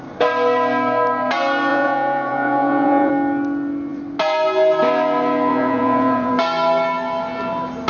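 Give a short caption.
A five-bell Ambrosian-system peal of Barigozzi-cast bronze church bells, tuned in B and swung on wheels by ropes. The bells strike in quick, overlapping succession, each note ringing on into the next. The ringing starts suddenly right at the outset.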